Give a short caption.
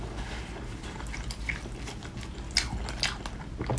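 Close-miked eating sounds: wet chewing and many small mouth clicks from someone eating a saucy stir-fried dish with chopsticks.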